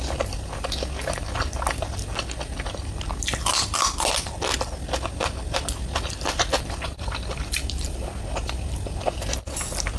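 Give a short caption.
Close-up chewing of rice and egg curry, with many small wet mouth clicks.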